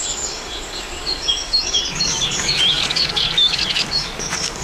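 Small birds chirping and calling, several at once, with short overlapping chirps and warbles that grow busier about two seconds in. A thin, steady high tone fades out early on, and a few sharp clicks sound in the second half.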